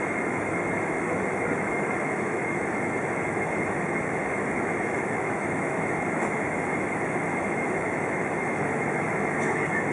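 Cabin noise inside a Boeing 777-200 taxiing on its GE90 engines at idle: a steady rumble of engine and airflow with a thin engine whine held at one pitch.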